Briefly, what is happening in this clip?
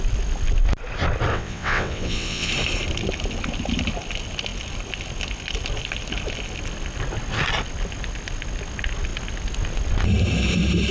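Scuba diver breathing through a regulator underwater.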